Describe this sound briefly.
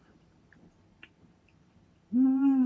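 A woman eating with a fork: faint chewing and light fork clicks.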